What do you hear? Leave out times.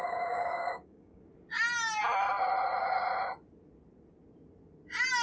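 Snow leopard yowling.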